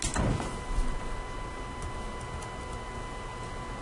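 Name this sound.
computer mouse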